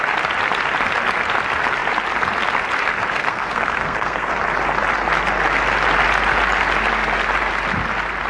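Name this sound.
audience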